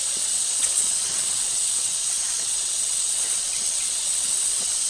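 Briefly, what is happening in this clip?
Insect chorus.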